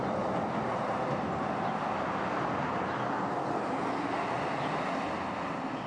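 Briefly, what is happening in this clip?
Heavy tractor-trailer truck with a dump trailer passing along the road.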